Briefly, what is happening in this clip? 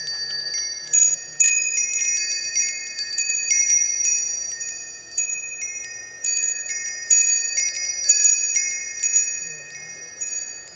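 Wind chimes ringing in an irregular stream of overlapping high, clear tones.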